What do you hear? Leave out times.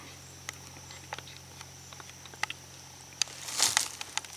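Scattered light clicks and ticks.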